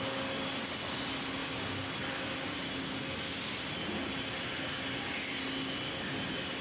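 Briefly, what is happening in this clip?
Steady industrial hall noise: machinery and ventilation running continuously, with a few steady whines over it and a low hum that pulses on and off.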